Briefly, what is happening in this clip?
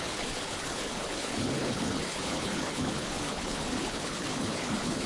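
Steady rain falling, with low rumbles of thunder swelling and fading several times.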